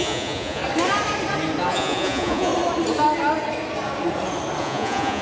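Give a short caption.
Voices of players talking in a large indoor badminton hall, with scattered sharp racket-on-shuttlecock hits from play on the courts.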